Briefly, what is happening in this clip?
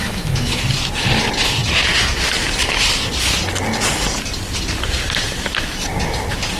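Dry pages of a small 1709 book rustling and crackling as white cotton-gloved hands handle and turn them, with many small clicks and ticks.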